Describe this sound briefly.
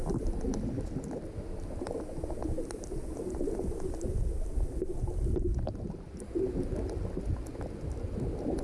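Muffled low rumble and sloshing of water moving around a GoPro Hero 5 held underwater in shallow reef water.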